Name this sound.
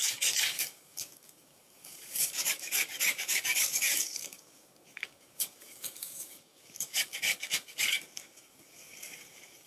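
hand saw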